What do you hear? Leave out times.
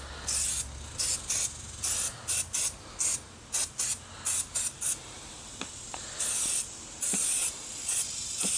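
Hand trigger spray bottle of detailing cleaner squirted in many quick bursts, in runs with short pauses, for touch-up cleaning on a motorcycle.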